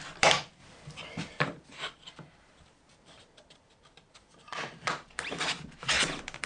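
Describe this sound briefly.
A hand plane run on its side along a shooting board, shaving the ends of pale sycamore box pieces in a quick series of rasping strokes.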